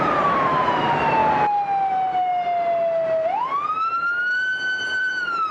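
Emergency vehicle siren wailing: one tone slides slowly down, climbs quickly about three seconds in, holds high for about a second, then slides slowly down again.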